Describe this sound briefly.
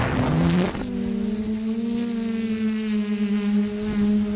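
Model aircraft's motor and propeller droning steadily, heard from the onboard camera with wind rush over it.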